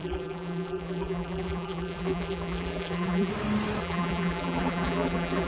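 A Taiwan Railways E200-series electric locomotive draws near along an underground platform. Its running hum holds a few steady tones that rise slowly in pitch and grow louder as it comes close.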